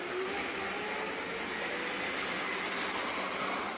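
A steady, even rushing noise with no speech, ending abruptly near the end.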